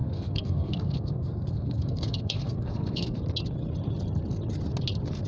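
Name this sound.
crumbling cement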